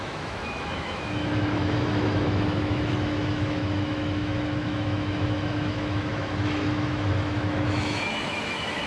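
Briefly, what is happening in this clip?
Engine assembly line machinery noise: a few short, loud hissing bursts early on.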